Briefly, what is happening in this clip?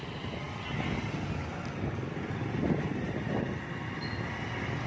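Motorcycle-and-sidecar tricycle moving slowly through traffic: its small motorcycle engine running, mixed with road noise and street traffic, heard from inside the sidecar.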